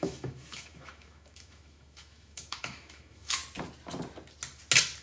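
Plastic baby powder bottles being handled and their caps twisted: scattered clicks and scrapes of plastic, the loudest about five seconds in.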